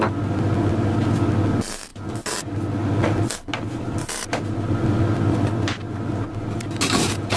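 Several short bursts of harsh, scratchy noise over a steady low hum, from work on a cast iron window frame on a steel welding bench.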